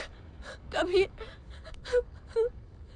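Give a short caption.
A woman crying hard: a string of short sobs and gasping, wailing cries with a wavering pitch.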